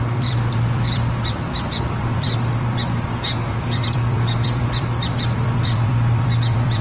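A small songbird giving short, high chirps, about two or three a second, over a steady low hum.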